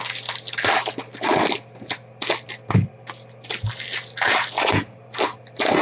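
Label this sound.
foil wrapper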